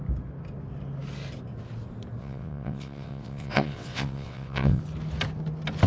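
A boat motor running with a steady low hum, with sharp knocks and clicks on the boat about three and a half, four and a half and six seconds in.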